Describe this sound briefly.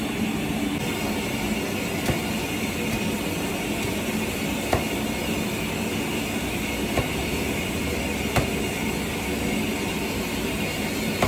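A steel cleaver chopping cooked chicken pieces on a wooden chopping block.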